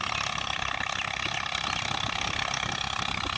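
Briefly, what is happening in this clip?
Massey Ferguson 240 tractor's three-cylinder diesel engine running steadily under load while pulling a disc harrow.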